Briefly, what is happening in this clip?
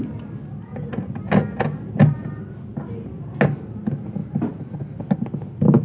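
T-handle socket wrench clicking and knocking against the bolts and plastic cabinet of a washing machine as its body bolts are unscrewed: a handful of sharp, irregular knocks, some with a brief ring.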